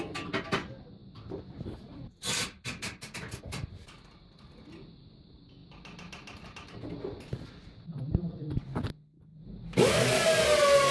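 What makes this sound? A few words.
hammer drill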